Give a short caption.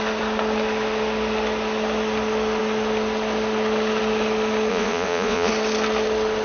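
Steady mechanical hum with a hiss over it, with a few sharp clicks scattered through.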